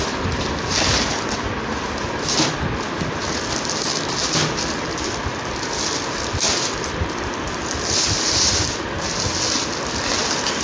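Clear plastic packaging crinkling and rustling in irregular bursts as hands unwrap a new backpack, with a couple of sharp crackles.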